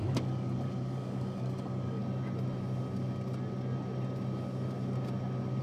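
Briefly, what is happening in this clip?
Record-player mechanism starting up: a steady motor tone with a couple of clicks.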